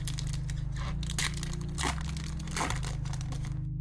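Foil booster pack wrapper crinkling and tearing as a Yu-Gi-Oh pack is opened by hand, with several sharp crackles, the last just before the end.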